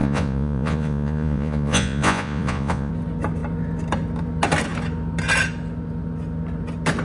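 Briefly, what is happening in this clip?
Screwdriver and thin sheet-metal cover of an electric baseboard heater's junction box clicking and clinking as the cover is unscrewed and worked loose.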